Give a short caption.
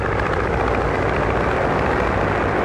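Biplane's radial engine running with the propeller turning.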